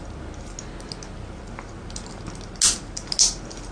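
Stainless steel watch bracelet and its milled folding clasp handled by hand: faint small ticks and clicks of metal, then two sharp metallic clicks about half a second apart near the end.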